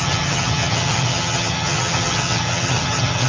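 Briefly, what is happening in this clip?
Cummins N14 diesel of an Ingersoll-Rand DM45 crawler blast hole drill running steadily with a deep, even hum.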